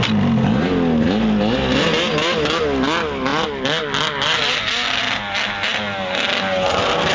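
Snowmobile engine revving hard as the sled accelerates toward a jump. Its pitch climbs, then wavers up and down with the throttle, and rises sharply again near the end as the sled leaves the ramp.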